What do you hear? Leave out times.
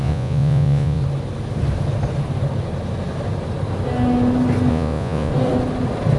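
Steady low rumble of an automatic touchless car wash's spray gantry and water jets, muffled through the car body as heard from inside the cabin.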